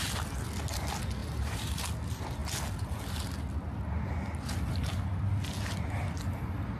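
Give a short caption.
Outdoor background: a steady low rumble.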